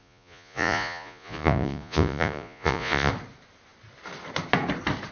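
A large, roughly round stone being tipped and rolled by hand across the floor: a series of heavy knocks and thuds, starting about half a second in.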